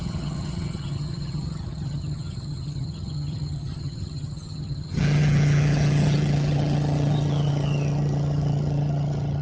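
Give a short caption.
Small motorbike engine starting and running with a quick low pulse.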